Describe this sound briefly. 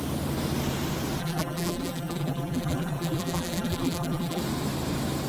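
Helicopter running steadily in flight: even engine and rotor noise with a strong, steady low hum.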